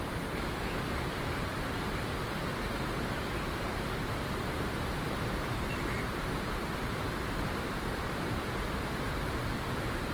灰瑤子溪, Tamsui Dist., New Taipei City - Stream and Bird sounds
Stream and Bird sounds
Tamsui District, New Taipei City, Taiwan, 16 April 2016, ~08:00